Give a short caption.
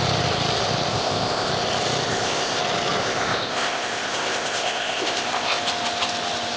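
Shakti S3 electric high-pressure washer running, its pump driving a foam can that sprays a steady hiss of shampoo foam.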